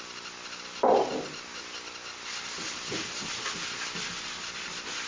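A single sharp knock about a second in, as a small glass jar of shellac is set down on the wooden workbench. Then a paper towel rubs shellac onto the cedar box: a soft, uneven rubbing.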